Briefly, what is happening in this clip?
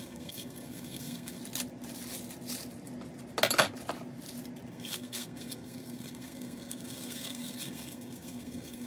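Hands unwrapping a metal door-lever lock from a thin white wrapping sheet: soft rustling and crinkling of the wrap.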